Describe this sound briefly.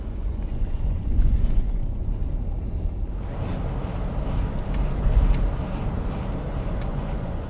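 A car being driven, heard from inside the cabin: a steady low rumble of engine and road noise.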